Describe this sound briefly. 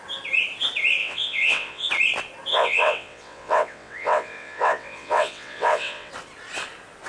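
Garden birdsong: a run of five quick, falling high chirps.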